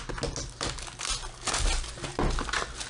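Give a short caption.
Wrapper and cardboard of a trading-card hobby box crinkling and tearing as the box is opened and its packs are handled, a busy run of sharp crackles with a few louder snaps.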